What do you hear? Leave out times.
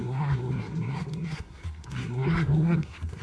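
A cat growling in low, wavering bursts while it clutches and licks at a food cup, the sound of a cat guarding its food.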